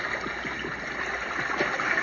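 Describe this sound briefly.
Water churning and splashing as a packed school of carp thrash at the surface while feeding.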